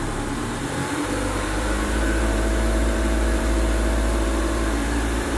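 Mazda 2 Skyactiv four-cylinder petrol engine heard from inside the cabin, running steadily; about a second in its speed picks up and then holds at a higher, steady level.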